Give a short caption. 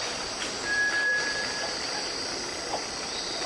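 Forest insect chorus, a steady high-pitched shrilling.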